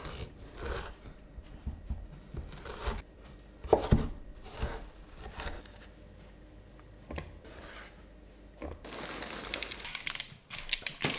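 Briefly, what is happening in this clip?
Food-prep handling sounds on a wooden chopping board and in a mixing bowl.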